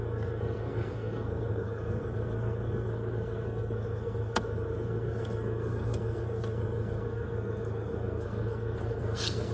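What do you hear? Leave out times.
A heavy diesel engine idles steadily with an even hum, heard from inside a vehicle's cab.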